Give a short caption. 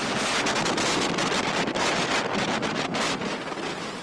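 Typhoon-force wind gusting hard and buffeting the microphone, with wind-driven rain.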